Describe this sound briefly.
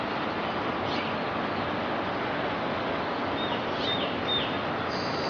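Steady road-traffic noise.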